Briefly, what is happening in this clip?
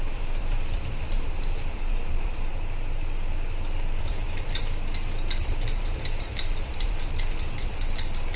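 Wire whisk beating thick cake batter in a glass bowl, its wires ticking against the glass.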